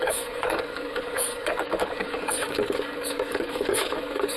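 Irregular metallic clicks and taps of an adjustable wrench being set onto and turned on a threaded plumbing fitting, over a steady hum.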